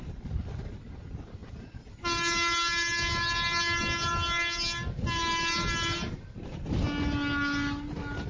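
Train's locomotive horn heard from a passenger coach, sounding three blasts: a long one of about three seconds, a short one, then a fainter, lower one. Under the horn is the steady rumble of the train running on the track.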